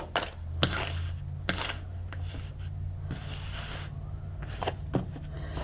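Tarot cards being handled and dealt onto a tray: scattered light clicks and taps, with a soft rustle of cards sliding for a moment in the middle.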